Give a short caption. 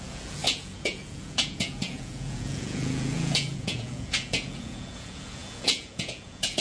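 Metal ladle clanking and scraping against an iron wok and steel tray as fried rice is turned out, about a dozen irregular sharp strikes.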